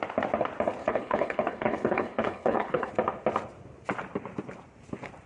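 Gunfire in an armed clash: many rapid, irregular shots packed close together for about the first three and a half seconds, then a few scattered shots.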